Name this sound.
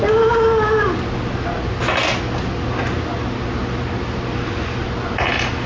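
voice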